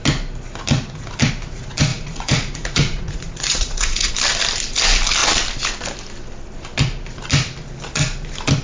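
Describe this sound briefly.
Trading cards and a foil pack wrapper being handled by hand.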